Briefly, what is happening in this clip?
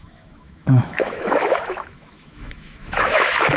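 Water sloshing and splashing, mixed with short wordless vocal sounds from a man, the longer one falling in pitch.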